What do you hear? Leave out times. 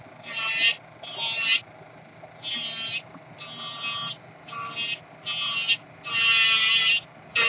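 Kupa Manipro electric nail drill (e-file) running with a steady motor hum.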